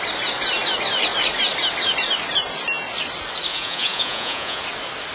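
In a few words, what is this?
wind chime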